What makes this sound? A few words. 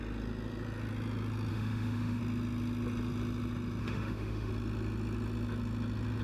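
excavator engine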